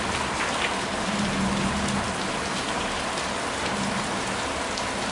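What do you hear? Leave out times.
Steady rain: a dense, even hiss with scattered drop taps.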